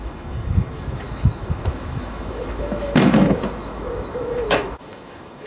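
A small bird's quick descending trill near the start. Then knocks and bumps from things being carried and put down, the loudest a sharp knock about two and a half seconds in and another sharp tap near the end.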